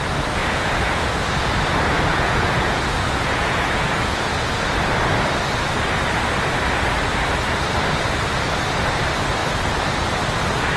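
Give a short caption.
Steady rush of airflow over a tail-mounted camera on an electric airplane in flight, an even wind noise with no engine tone.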